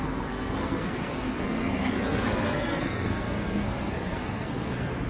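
Steady street traffic noise, with car engines humming.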